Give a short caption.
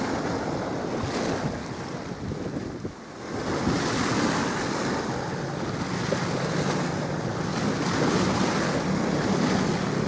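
Strong wind buffeting the microphone, with waves washing in, in uneven gusts.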